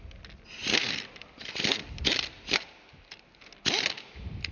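Impact wrench driving in flywheel bolts in several short hammering bursts, about five in all, the motor winding down in pitch after some of them.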